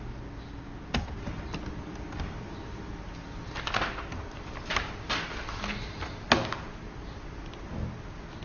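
Computer keyboard keys pressed in scattered taps and short runs, with a few sharp clicks; the loudest click comes about six seconds in. A low steady hum runs beneath.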